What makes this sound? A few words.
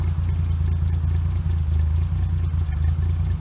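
car engine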